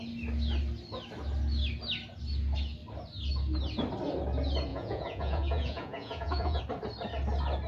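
A flock of chickens: young chicks peeping steadily in many short, falling high-pitched cheeps, with hens clucking lower down. A low throb comes about once a second underneath.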